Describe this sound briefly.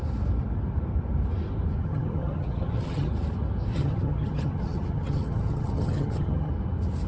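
Steady low hum inside a Shinkansen carriage, with scattered light rustles and clicks from handling things at the seat.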